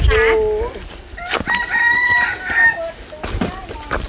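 A rooster crowing once, a single drawn-out call of a little over a second, starting about one and a half seconds in.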